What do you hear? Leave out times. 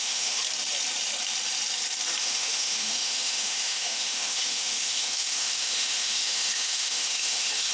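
Pork belly frying on a griddle pan over a gas flame.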